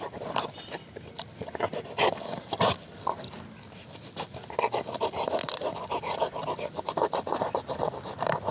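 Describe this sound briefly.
A dog gnawing and scraping at a hard-shelled stone apple (wood apple).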